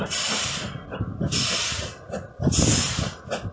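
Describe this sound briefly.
Steam locomotive pulling away.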